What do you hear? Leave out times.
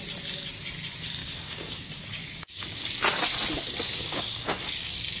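Steady high chirring of night insects such as crickets, with scattered rustles and clicks of camping gear and tarp being handled.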